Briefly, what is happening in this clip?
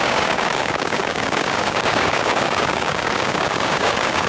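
Rushing airflow noise over a camera mounted under the wing of a Piper Cherokee in flight, a steady loud hiss with no clear engine note.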